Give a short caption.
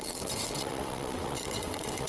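Felt-tip marker scratching on the concrete-block wall, drawing circles through the mounting holes of a metal electrical box held against it.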